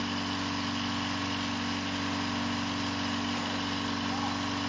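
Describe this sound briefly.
Engine running steadily, driving the hydraulics of a 1993 IMT crane under test.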